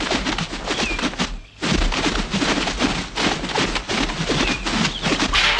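Fast, irregular clatter of sharp slaps and stamps, several a second, with a few short shouts: a group of martial artists training in unison, from a kung fu film's soundtrack. It breaks off briefly about one and a half seconds in, then runs on and fades near the end.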